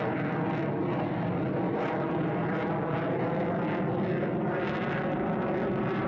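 Aircraft engine noise: a steady, loud drone made of many sustained tones, holding an even level.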